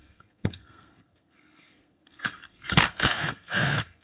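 Metal hand tools clattering and rattling in a plastic toolbox: one click about half a second in, then a dense run of rattling from about two and a half seconds in, loudest near the end.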